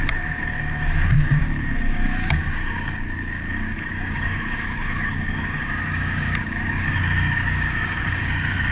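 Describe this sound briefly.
Snowmobile engine running under the rider while ploughing through deep powder, its revs rising and falling again and again. A steady high whine runs alongside the engine.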